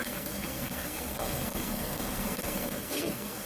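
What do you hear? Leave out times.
A spoon scooping sticky grapefruit syrup into a drinking glass gives faint clicks, taps and scrapes against the glass.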